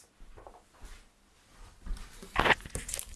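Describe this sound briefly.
Handling noises: scattered light knocks and rustles of objects being moved.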